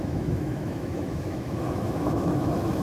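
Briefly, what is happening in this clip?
Sea surf: waves breaking and washing up a pebbly sand beach, with wind noise on the microphone.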